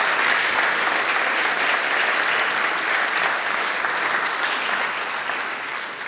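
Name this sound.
audience applause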